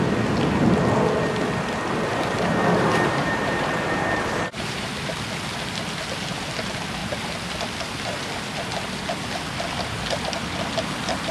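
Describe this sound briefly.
Horse-drawn tramcar going past.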